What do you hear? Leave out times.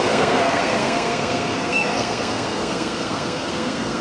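Seibu 6000 series electric train pulling into the platform and braking to a stop: rumbling wheels on the rails, with motor whine that shifts in pitch as it slows.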